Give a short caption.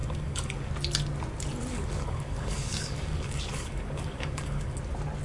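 Close-miked chewing and biting of chicken wings: scattered small crunchy and wet mouth clicks over a steady low hum.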